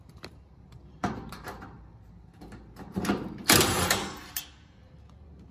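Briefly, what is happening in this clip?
Ryobi cordless drill running in reverse in three short bursts, spinning wing nuts off the bolts that hold corrugated steel shutters.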